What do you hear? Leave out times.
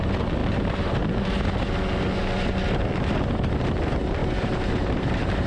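Yamaha Bravo snowmobile's two-stroke engine running at a fairly steady cruising pace, its pitch drifting a little as the throttle changes, with wind rushing over the microphone.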